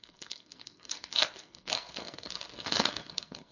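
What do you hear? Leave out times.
Foil wrapper of a Topps baseball card pack crinkling and tearing as it is ripped open and the cards are slid out.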